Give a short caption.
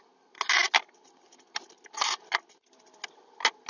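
A string of short, sharp work noises from hands and tools handling material, a dozen or more separate strokes.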